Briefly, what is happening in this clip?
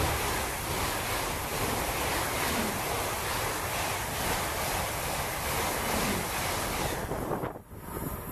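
ICE high-speed electric train passing close by at speed.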